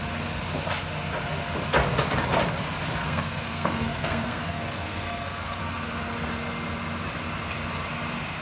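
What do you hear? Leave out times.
John Deere tracked excavator's diesel engine running steadily while the machine pulls down a brick building.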